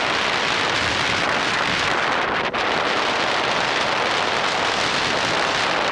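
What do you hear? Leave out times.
Strong wind buffeting a helmet-mounted camera's microphone on a mountain-bike descent.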